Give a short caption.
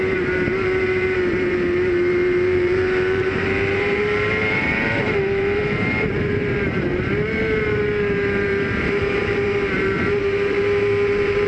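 Suzuki GSX-R 600 K6 inline-four sport bike engine running at high revs under hard riding. The engine note climbs and drops repeatedly through gear changes and throttle on and off for corners.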